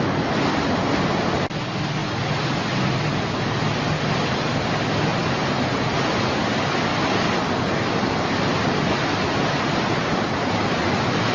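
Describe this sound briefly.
River rapids rushing steadily over rock ledges: a continuous, even roar of white water, with two brief dips in level.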